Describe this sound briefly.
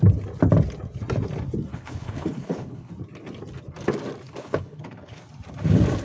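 Knocks and rustling from people moving about and handling the net in a small fishing boat.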